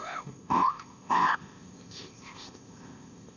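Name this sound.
macaque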